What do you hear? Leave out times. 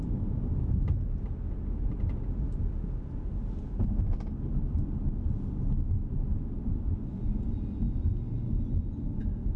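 Car interior noise while driving: a steady low rumble of tyres, engine and wind, with a few faint ticks.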